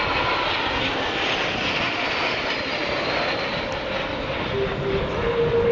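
A formation of CASA C-101 jet trainers flying past with a steady jet roar, the pitch slowly falling as they go by.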